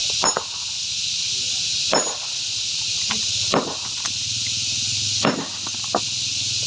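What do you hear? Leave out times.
Sledgehammer striking a large stone boulder to split it by hand.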